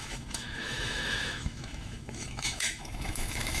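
Gloved hands handling a metal tunnel mole trap: soft rubbing, then a few sharp metallic clicks from the trap's wire loops and springs, the two loudest close together about two and a half seconds in.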